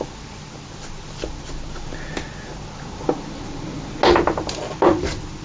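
Screwdriver working small screws out of the front panel of a small aluminium amplifier case: faint scraping ticks, then two sharp metallic knocks a little under a second apart past the middle.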